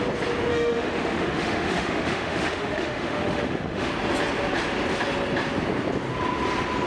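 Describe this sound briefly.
New York City Subway R188 train pulling into an elevated station: a continuous rumble of wheels on rail with rapid clacking over the joints.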